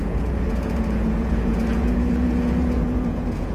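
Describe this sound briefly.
Optare Solo M950 bus heard from inside the passenger saloon while under way.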